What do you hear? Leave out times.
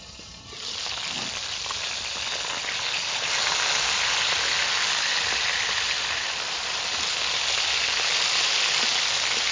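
Pieces of magur (walking catfish) frying in hot mustard oil in a kadai: a steady sizzle with the oil spitting hard.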